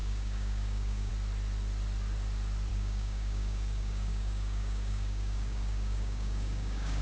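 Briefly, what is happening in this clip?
Steady low hum over constant hiss.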